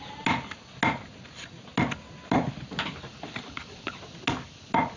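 Machete blade chopping lemongrass stalks laid on a wooden plank, crushing them: seven sharp chops, mostly in pairs, with pauses between.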